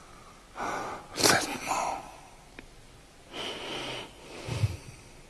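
A man's heavy, noisy breathing in a pause between spoken lines: a few breaths, the loudest about one and a half seconds in.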